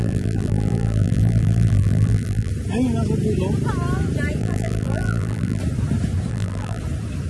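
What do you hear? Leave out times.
Street traffic.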